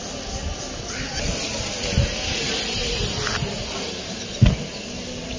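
Wind hissing on a phone microphone outdoors, brighter for a couple of seconds, with a few dull low bumps, the sharpest about four and a half seconds in.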